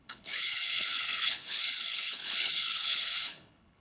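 Electric drive motors of a small programmed classroom robot whining as it drives across the mat, in three stretches with two short dips between its moves, cutting off near the end.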